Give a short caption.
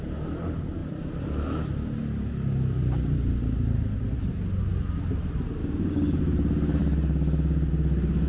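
A motor vehicle engine running close by.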